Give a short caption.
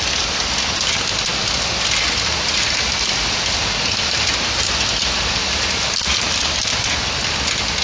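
A bicycle rolling slowly over a grass lawn, with a person running close alongside, gives irregular crackling and ticking over a low, steady rumble.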